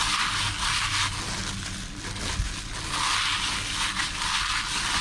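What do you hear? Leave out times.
A plastic-gloved hand squeezing and kneading ground pork mixed with grated jicama in a glass bowl: wet squelching and crinkling of the thin glove, in repeated strokes.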